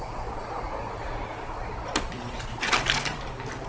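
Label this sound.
handling noise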